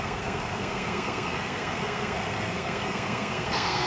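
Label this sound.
car interior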